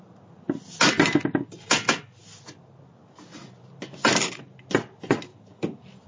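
Metal clanking and scraping as a length of steel square tubing is handled and shifted on a metal work table, in two bursts of clatter: one about half a second in, another about four seconds in.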